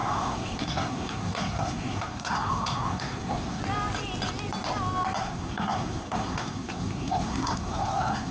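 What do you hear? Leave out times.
Metal spoon stirring and scraping chopped onions around an aluminium frying pan, with many sharp clinks against the pan, over the steady sizzle of the onions sautéing in oil.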